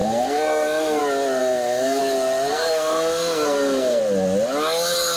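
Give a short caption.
Two-stroke chainsaw cutting crosswise through a squared log.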